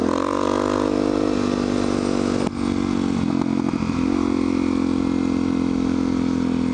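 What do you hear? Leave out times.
Dirt bike engine accelerating hard as the rider shifts up through the gears.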